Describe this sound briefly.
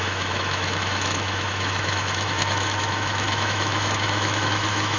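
Motorcycle engine running steadily while riding.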